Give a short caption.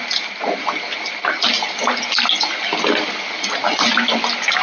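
Freshly added raw tapioca slices sizzling and crackling in hot coconut oil as they start to fry, the moisture in the slices boiling off.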